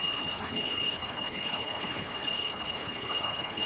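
Zayer milling machine cutting a metal workpiece under flood coolant: a steady hiss of cutting and spraying coolant with a steady high-pitched whine over it.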